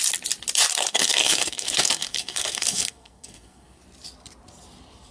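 Foil wrapper of a Magic: The Gathering booster pack crinkling and tearing as it is ripped open, a dense crackle that stops about three seconds in.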